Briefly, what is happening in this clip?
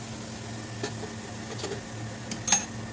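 A steady low machine hum, like a small fan motor, with a few faint light clicks.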